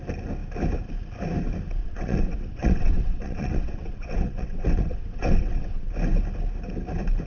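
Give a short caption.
Water sloshing and splashing against a Sunfish sailboat's hull and wind buffeting, picked up by a camera in a waterproof housing mounted on the boat, in uneven surges.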